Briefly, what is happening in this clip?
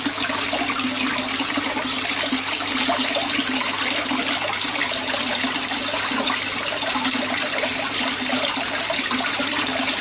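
Water cascading into a koi pond, splashing steadily without a break, with a steady low hum underneath.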